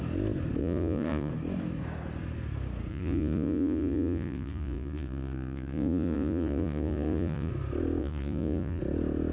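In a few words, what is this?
dirt bike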